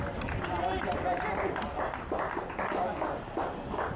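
Footballers' shouts and calls on the pitch during play in the goalmouth, with scattered short, sharp knocks throughout.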